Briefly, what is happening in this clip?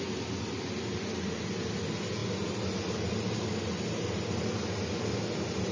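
Stainless-steel kitchen range hood's extractor fan running steadily at speed, a loud even hum with airflow noise.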